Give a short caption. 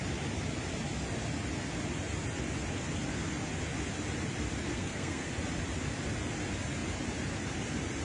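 A wide river waterfall pouring over a rock ledge into fast, churning water: a loud, steady rush of falling water that holds unchanged throughout.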